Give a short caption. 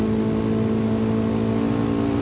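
2024 Kawasaki KLX 300's single-cylinder four-stroke engine running at a steady cruising speed, its note holding one pitch.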